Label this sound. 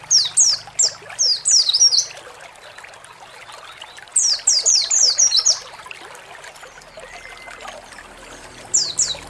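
white-eye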